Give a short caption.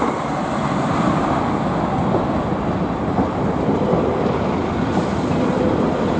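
InterCity 225 train of Mark 4 coaches running past on the main line: a steady rolling noise of wheels on rail.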